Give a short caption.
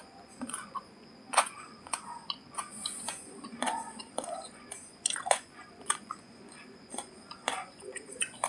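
Raw basmati rice grains being chewed close to the microphone.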